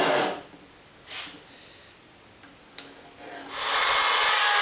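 Electric router switched on about three and a half seconds in: the motor spins up within a second and runs at a steady whine while cutting a pocket in melamine-faced board. A short sound comes at the very start and a sharp click about three seconds in.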